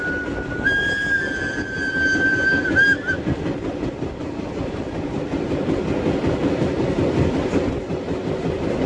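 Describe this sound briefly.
Train running on rails, with the rumble and clickety-clack of wheels over the track.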